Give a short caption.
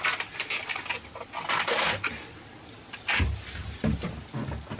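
Plastic toys knocking and clattering as they are handled and rummaged through in a box of toy cars.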